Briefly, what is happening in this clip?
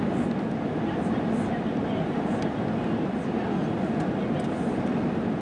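Steady cabin noise of an airliner in descent, heard from a window seat over the wing: a constant low rush of engines and airflow with no change in level.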